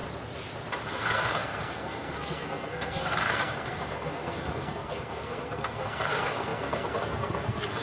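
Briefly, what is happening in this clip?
Walk-behind rotary lawnmower's small petrol engine running.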